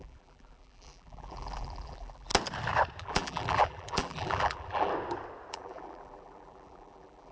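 Three shotgun shots fired in quick succession, under a second apart, each followed by ringing echoes that die away over the next couple of seconds.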